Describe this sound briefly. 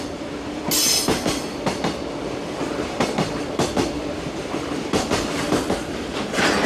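Electric-hauled container freight train passing, its wheels clacking over rail joints in a steady repeating rhythm, the clacks often coming in pairs.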